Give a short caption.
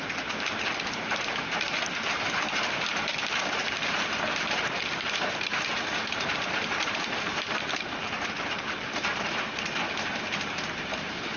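Small hailstones striking a Japanese clay tile (kawara) roof in a dense, unbroken stream of sharp clicks that ring out on the tiles.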